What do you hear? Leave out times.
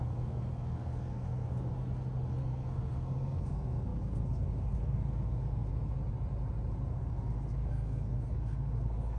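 Steady low rumble of a car being driven, its engine and road noise heard from inside the cabin.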